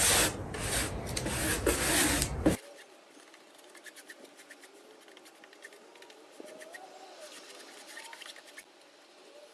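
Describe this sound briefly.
Paintbrush stroking wet epoxy resin onto a fibreglassed wooden boat hull.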